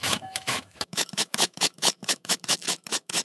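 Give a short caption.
Knife shredding red cabbage on a wooden cutting board.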